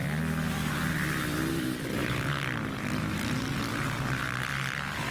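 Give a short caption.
Several motocross bike engines revving and passing on the track. Their overlapping pitches rise and fall as the riders open and close the throttle.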